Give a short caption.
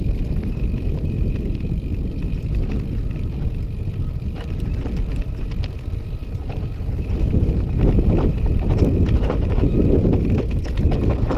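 Mountain bike riding a rough dirt track: a steady low rumble of wind on the microphone and tyres on the ground, with scattered sharp clicks and rattles from the bike.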